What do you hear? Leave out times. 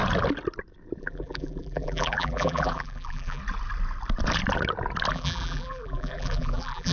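Water gurgling, splashing and sloshing around a diver's camera as he swims with a speared fish, muffled and irregular.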